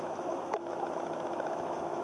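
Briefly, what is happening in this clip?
Steady mechanical hum running without a break, with three short sharp clicks.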